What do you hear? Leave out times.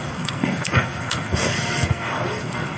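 Close-miked eating sounds: fried chicken being pulled apart by hand and chewed, with many small crackles, clicks and mouth noises.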